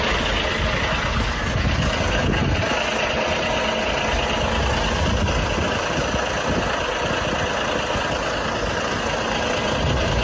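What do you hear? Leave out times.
A van's engine idling steadily close by.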